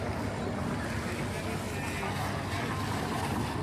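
Steady outdoor river noise with wind buffeting the microphone, under the low hum of a small motor launch following a rowing boat.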